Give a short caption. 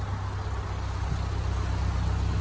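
Narrowboat engine running steadily at low revs.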